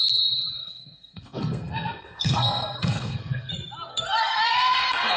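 Basketball bouncing a few times on a hardwood gym floor, with a short high whistle at the start and another near the end. Voices rise in the echoing gym over the last two seconds.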